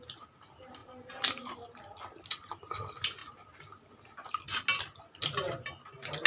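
Metal spoons clinking and scraping against a steel plate of curry, with chewing sounds of people eating. The clicks come singly and sparsely at first, then several close together near the end.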